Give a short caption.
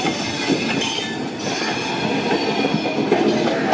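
Wheels of LHB passenger coaches squealing on curved track as the train moves out over the points: several high, shrill tones that overlap and shift continuously, over the rolling rumble of the wheels on the rails.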